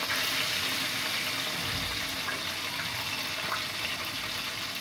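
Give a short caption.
Chicken wontons frying in hot oil in a wok.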